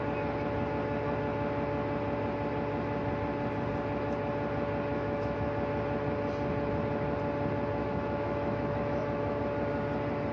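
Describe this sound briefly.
Steady drone of a ship's machinery running at anchor: an even hum with several steady tones over a constant rushing noise, unchanging throughout.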